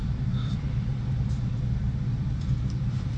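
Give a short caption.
Steady low hum in the background, with faint rustling of Teflon tape being wrapped by hand around the threads of a small brass pipe fitting.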